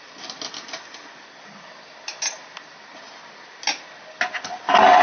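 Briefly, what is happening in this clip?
Scattered light clicks, taps and scraping from hands handling the opened subwoofer cabinet.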